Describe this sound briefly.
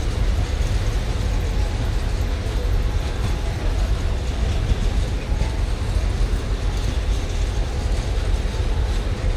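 Empty container flat wagons of a freight train rolling past at close range: a steady rumble of steel wheels on the rails, with short clicks throughout.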